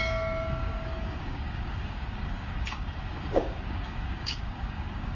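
A metal dish clinks once and rings for about a second as it fades. Then a few soft clicks of rice being mixed by hand on the plate.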